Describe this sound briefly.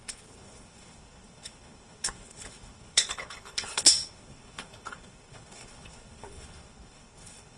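Hand tools on the fill plug of a GM 14-bolt rear axle: scattered light metal clinks and a few sharp knocks as a 3/8 plug socket and extension are worked into the plug and tapped against the axle housing.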